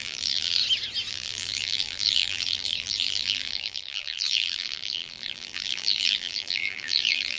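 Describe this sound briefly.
Dense chorus of many small birds chirping and twittering without pause.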